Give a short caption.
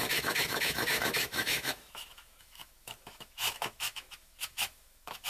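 Stone knife scraping into a spruce fire-drill hearth board, cutting the notch for the ember.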